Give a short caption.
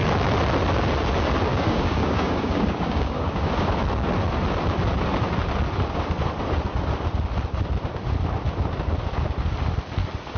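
Container load of 150 mm colour firework shells going up in a mass explosion: a continuous dense crackling over a deep rumble from countless shells and stars bursting at once.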